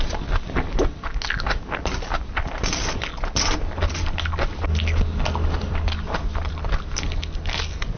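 Close-miked chewing and biting of a mouthful of rice and mutton curry, with crisp crunches from a raw onion and, near the end, a bite of fresh red chilli. Many irregular wet smacks and crunches follow one another.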